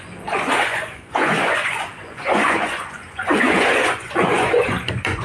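Water splashing and sloshing in repeated bursts, about one a second, with a short thump near the end.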